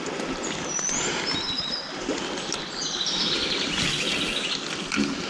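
Outdoor streamside ambience with birds chirping and whistling several times, and one sharp click near the end.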